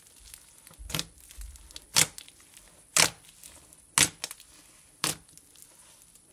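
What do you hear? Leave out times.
Thick white slime being squeezed, stretched and pressed by hand, making sizzly, crackling noises: a constant faint crackle with frequent sharp pops, some of them much louder.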